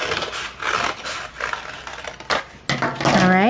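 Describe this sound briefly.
Scissors snipping through a manila file folder in quick, irregular cuts, with paper rustling as the cut-out circle is handled.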